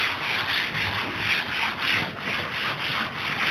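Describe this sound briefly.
Cloth duster wiping chalk off a chalkboard.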